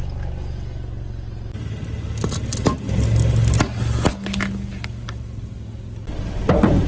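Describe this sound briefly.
A car tyre crushing plastic toys and other objects, which crack and crunch in a series of separate bouts, some of them rapid strings of sharp snaps. A low hum from the car runs underneath.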